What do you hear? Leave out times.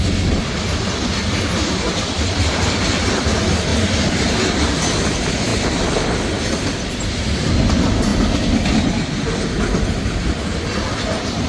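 Freight cars of a mixed freight train (covered hoppers and tank cars) rolling past: a steady rumble of steel wheels on the rails with clickety-clack, and a few sharp clicks scattered through it.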